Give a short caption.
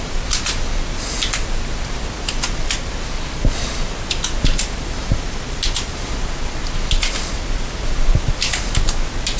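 Typing on a computer keyboard: irregular runs of key clicks with short pauses between them as a line of BASIC code is entered.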